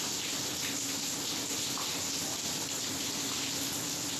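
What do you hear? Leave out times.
Heavy rain falling steadily onto a flooded yard, splashing into standing water as a continuous hiss of countless small drop impacts.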